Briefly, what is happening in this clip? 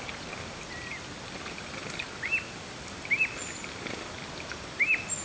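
Common ringed plover giving short, clear whistled calls, many of them rising, repeated at irregular intervals, over a steady background hiss.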